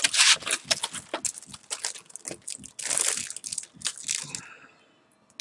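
Clear plastic wrapping around a stack of paper sticker sheets crinkling and crackling as it is handled, dying away near the end.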